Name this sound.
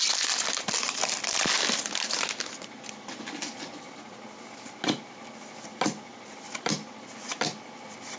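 card pack wrapper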